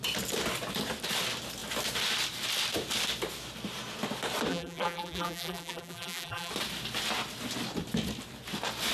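Cardboard shipping box being cut open with scissors and unpacked: scissor snips and cardboard scraping, then flaps pulled open and packing paper and plastic bubble wrap rustling and crinkling, in a run of irregular crackles and scrapes.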